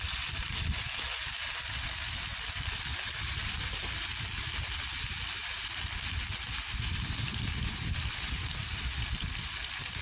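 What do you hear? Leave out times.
Food sizzling in a frying pan set on the embers of a wood campfire.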